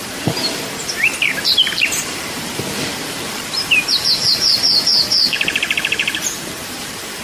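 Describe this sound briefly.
Birds chirping over a steady faint hiss of outdoor ambience: scattered short high chirps.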